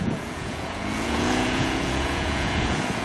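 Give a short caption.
GAZ-66 army truck's engine running as the truck drives slowly through deep snow.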